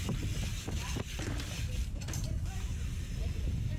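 BMX bike rolling over a concrete path, with scattered knocks and rattles over a steady low rumble.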